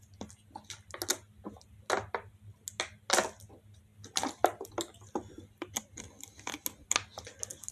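Disposable plastic water bottle crinkling and clicking in the hands as its cap is unscrewed and it is drunk from: a scatter of short, irregular crackles.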